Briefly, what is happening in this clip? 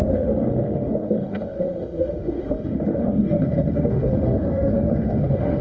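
Underwater camera audio: a steady muffled rumble and gurgle of water and scuba divers' exhaled bubbles, with a few faint clicks.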